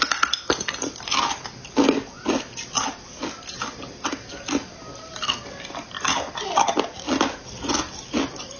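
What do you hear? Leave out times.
Hard clear ice cubes being crunched between the teeth.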